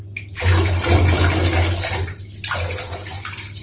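Water poured over a child's back in a filled bath, splashing into the bathwater, with a rushing pour through the first half that then tails off.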